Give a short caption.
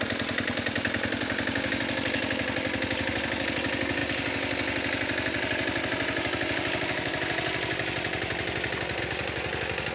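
Small engine of a Quick Capung Metal two-wheel hand tractor running steadily with a rapid, even firing pulse while it pulls a harrow through paddy mud.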